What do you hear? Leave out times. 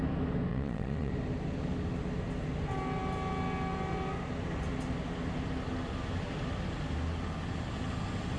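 Large diesel mining machines run steadily: an excavator working alongside idling haul trucks.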